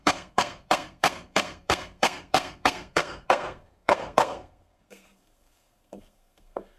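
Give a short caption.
Hammer tapping small nails into a glued-up stack of oak blocks to stop the pieces sliding.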